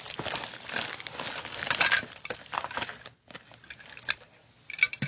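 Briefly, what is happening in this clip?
A padded mailer being torn open and its contents handled: dense crinkling and tearing of paper and plastic packaging.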